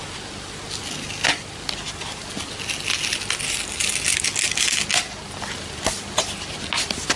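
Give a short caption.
Hands handling stiff paper and card: a red card-stock folder is opened and photo cards are slid out, with rustling and scattered sharp clicks of card edges.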